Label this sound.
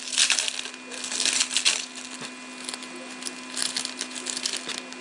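card pack wrapper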